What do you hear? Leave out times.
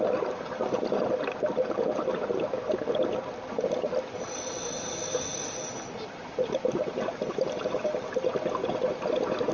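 A scuba diver breathing through a regulator, heard underwater.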